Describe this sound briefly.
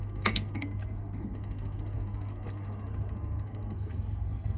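A 2000 Scott Boulder mountain bike's drivetrain turning on a stand: the chain runs over the chainring and rear cassette with a steady whir, and the rear hub ratchets. Scattered sharp clicks come as the chain moves across the sprockets.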